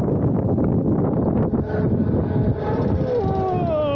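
Wind rushing over the camera microphone as a Flying Scooters ride car swings round at speed. Near the end a person's drawn-out cry falls in pitch.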